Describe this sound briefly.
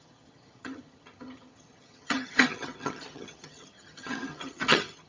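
Hard white plastic frames and body of an LED ceiling light being handled and knocked together during assembly: scattered clicks and clatters.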